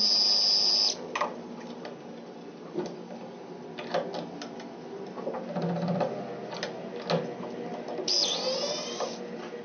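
Cordless drill running for about a second with a steady high-pitched whine, followed by light clicks and taps of metal tools at a hand press. Near the end comes a second brief, loud high sound whose pitch falls away.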